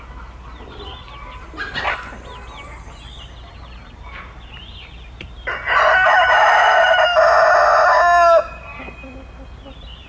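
A rooster crowing once, a long crow of about three seconds starting around five and a half seconds in, with faint chirping of small birds before it.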